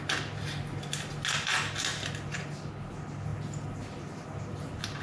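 Small metal terminal hardware (a nut and lock washer) clicking and clinking in the fingers and against the heating-element plate, a few light clicks with the loudest pair about one and a half seconds in. A steady low hum runs underneath.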